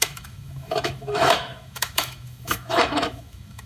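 Irregular clicks and wooden knocks as a wooden clamping jig is handled and its screw clamps are tightened around a glued-up box, the strongest about one and a half seconds in.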